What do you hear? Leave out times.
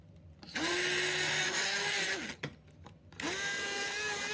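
Pot of split peas simmering with faint scattered pops.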